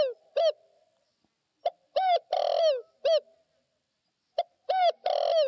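Spotted dove cooing: its multi-note coo phrase, a short note, two hooked notes, a longer held note and a falling final note, repeated about every two and a half seconds.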